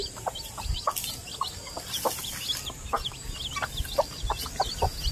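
Newly hatched country-chicken chicks peeping softly, with a mother hen's low clucks. Faint irregular taps are scattered among the calls.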